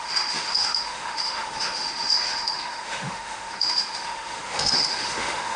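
A cat and a Miniature Australian Shepherd dog play-wrestling: scuffling with a few sharp knocks and repeated brief high jingles, over a steady faint high hum.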